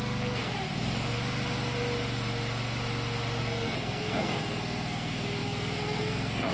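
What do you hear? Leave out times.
AGT LRT23 walk-behind mini tracked skid steer's engine running steadily under load as it is operated.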